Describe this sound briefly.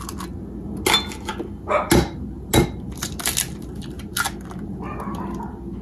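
Eggs knocked against the rim of a mixing bowl and their shells pulled apart.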